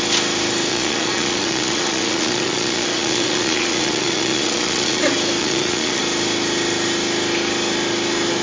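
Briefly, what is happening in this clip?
A steady low hum of a few held tones over a hiss.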